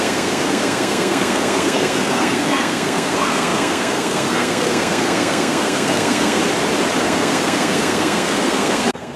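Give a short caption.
Creek water pouring over a low weir into the pool below: a loud, steady rush that holds even throughout.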